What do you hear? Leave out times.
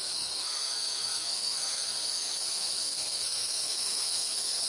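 Steady high-pitched drone of insects.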